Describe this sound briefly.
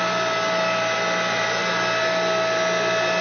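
StepX-3000 CO2 compressor running steadily under pressure during a supercritical extraction run: a steady whine of many tones over a regular low pulsing.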